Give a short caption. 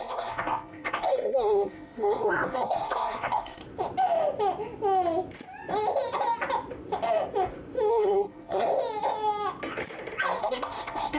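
A baby laughing in fit after fit, in short repeated bursts with brief breaks between them.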